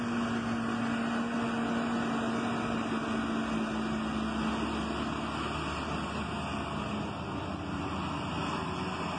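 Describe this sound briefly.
John Deere farm tractor's diesel engine running steadily under load as it hauls a train of loaded sugarcane trailers along a dirt road.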